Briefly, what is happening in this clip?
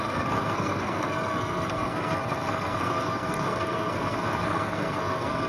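Milling machine spindle running with a corner-rounding cutter cutting a radius along the edge of a metal block: a steady, even machine whine with ongoing cutting noise.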